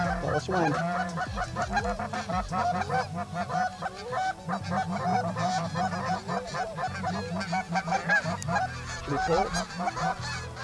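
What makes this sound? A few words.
goose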